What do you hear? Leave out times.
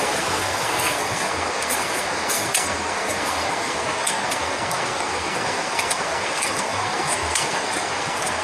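Steady rushing background noise.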